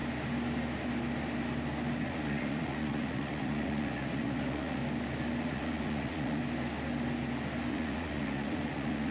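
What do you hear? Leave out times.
Steady low mechanical hum with a hiss over it, unchanging, with no distinct events.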